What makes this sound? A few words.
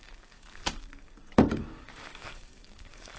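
box grater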